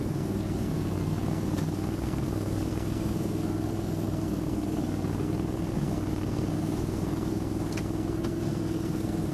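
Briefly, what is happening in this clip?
Engine of a ride-on grass-cutting mower running steadily under load as it is driven through tall grass.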